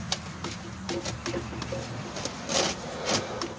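Wrench clicking and scraping on a car's oil cooler line fitting as it is worked loose, with scattered light metallic ticks and two louder scrapes about two and a half seconds in, over a low steady hum.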